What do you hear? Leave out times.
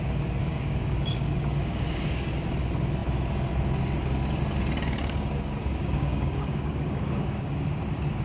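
Steady engine and road noise from inside a moving vehicle's cabin, a continuous low rumble.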